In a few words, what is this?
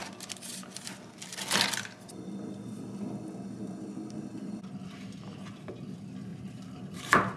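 plastic packaging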